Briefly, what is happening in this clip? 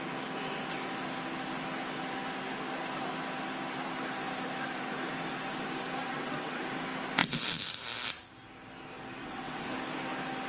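Lincoln 175 MIG welder striking arcs on a steel cart frame.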